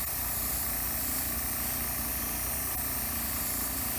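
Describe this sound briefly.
Gloss black paint sprayed onto the inside of a plastic model saucer as a light-blocking coat.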